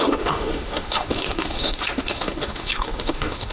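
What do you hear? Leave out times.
Close-up eating of braised marrow bones: wet chewing with many small clicks, and several louder sucking sounds as marrow is drawn from the bone ends.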